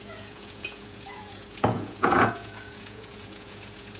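Dishes-and-pans clatter: a ceramic plate and a serving utensil knocking against a frying pan and a countertop. There is a small click about a second in, then two loud clatters about half a second apart around two seconds in, the second ringing briefly, over a steady low hum.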